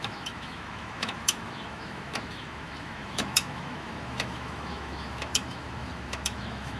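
About a dozen sharp, irregular metal clicks from screwdrivers working a drum brake's star-wheel adjuster, winding the cog back to retract the brake shoes while the locking tang is held off.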